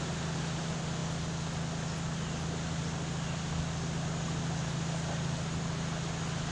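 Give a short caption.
A boat's motor running steadily, a constant low hum under a wash of water and air noise.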